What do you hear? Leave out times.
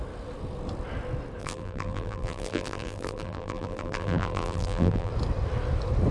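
Riding noise of a 700c single-speed bicycle on a road: wind buffeting the microphone and tyre rumble, under a faint steady hum.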